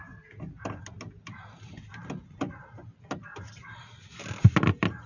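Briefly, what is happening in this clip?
Repeated sharp clicks of a hand tool working the two small screws that hold a Chrysler Voyager's power-window motor in the door.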